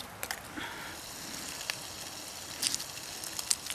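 Food frying in a pan on a stove burner: a steady sizzle with scattered small pops and clicks.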